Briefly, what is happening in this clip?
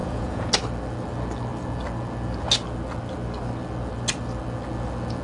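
King crab being eaten by hand: a handful of sharp, scattered clicks and cracks from the shells being handled and sucked clean, over a steady low hum.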